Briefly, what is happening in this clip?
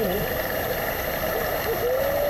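Muffled underwater sound picked up by a submerged camera: a steady dull wash of water.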